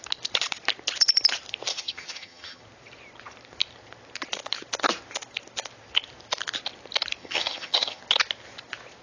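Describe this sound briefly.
A baby monkey mouthing and nibbling the denim right by the microphone: irregular crackling clicks and crunches in clusters.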